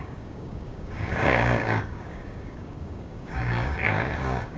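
A child's acted snoring: two long, loud snores about two and a half seconds apart, with quiet breathing between.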